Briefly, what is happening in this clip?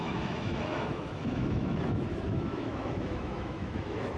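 Boeing 737-200's twin Pratt & Whitney JT8D turbofan engines on landing approach: a loud, steady jet roar with a high whine above it.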